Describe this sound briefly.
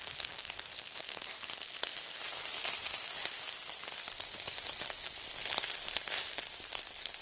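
Chicken skin sizzling on a wire grill over charcoal: a steady hiss with fine crackling pops.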